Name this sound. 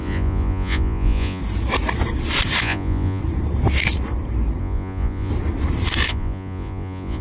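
Lego bricks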